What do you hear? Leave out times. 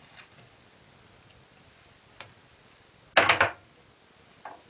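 Clanks, knocks and scrapes of metal on metal as the doors and ash drawer of an Ulabrand cast-iron wood stove are worked.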